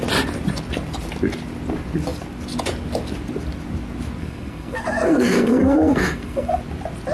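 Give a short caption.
Young puppies vocalizing.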